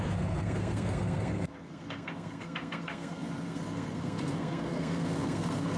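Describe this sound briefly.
A steady machine hum, like a motor or fan.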